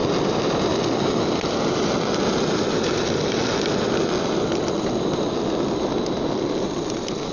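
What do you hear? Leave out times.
Handheld pocket gas torch burning with a steady hiss as its flame sears marinated mackerel.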